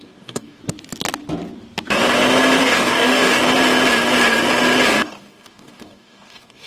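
Electric mixer grinder with a steel jar running for about three seconds, grinding peanuts, onion and dried red chillies into a paste, then stopping abruptly. A few sharp clicks come before it as the plastic lid and jar are fitted.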